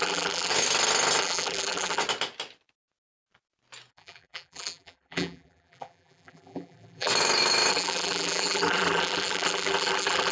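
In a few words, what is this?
electric breaker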